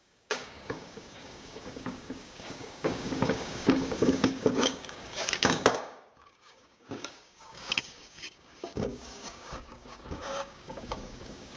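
Plywood pieces of a bird feeder being handled and fitted together on a workbench: wood knocking, scraping and rubbing in irregular bursts, with a short lull near the middle.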